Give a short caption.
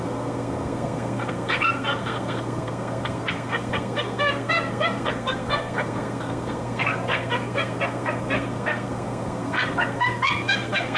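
Monk (Quaker) parakeet laughing hysterically.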